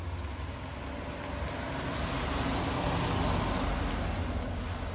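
A 1969 Opel Commodore A coupe's straight-six engine as the car drives past, its sound swelling to a peak about three seconds in and then fading away.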